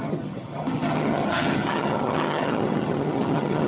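Bowling-alley machinery rumbling and clattering after the first ball: the pinsetter cycling and the ball rolling back along the ball-return track, with a few knocks about one and a half seconds in.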